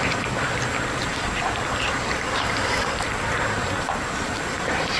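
An animal chewing food: irregular small crunches and clicks.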